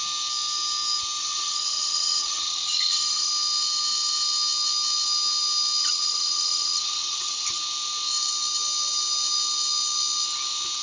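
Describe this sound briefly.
Metal lathe cutting a metal bar.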